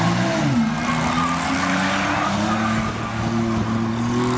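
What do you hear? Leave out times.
Demolition derby cars' engines revving up and down hard, with tyres spinning on the pavement and now and then a crash of car bodies slamming into each other.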